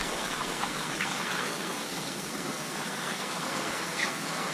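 Calm sea water lapping faintly against shore rocks: a low steady wash with a couple of soft splashes.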